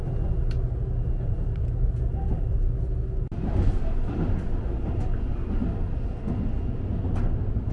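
Steady low rumble of a Seibu Railway 001 series Laview limited express train running on the line, heard from inside the passenger cabin, with a few faint clicks. The sound drops out briefly about three seconds in, then the rumble resumes.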